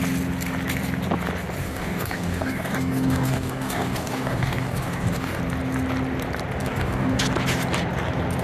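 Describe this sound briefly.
Footsteps crunching on a gravel path and forest ground, with scattered sharp crunches and clicks over a steady low hum.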